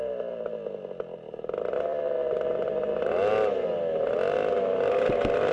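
Racing kart's twin West Bend 820 two-stroke engines running hard, the pitch dipping and then climbing again about halfway through, growing louder after about two seconds.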